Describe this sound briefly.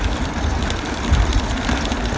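Riding a bicycle with the phone microphone in the airflow: wind buffeting the microphone as an uneven low rumble, over the noise of the tyres rolling on the pavement, with a few short knocks and rattles from the bike.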